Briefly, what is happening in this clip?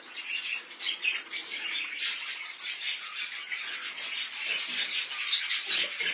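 A dense chorus of many caged pet birds chirping at once: short, high, overlapping calls that never stop.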